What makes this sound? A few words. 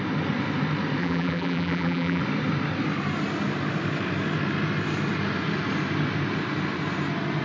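turboprop aircraft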